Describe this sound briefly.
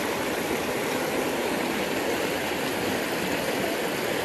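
North Fork of the Flathead River running fast and shallow over a rocky bed: a steady rush of flowing water.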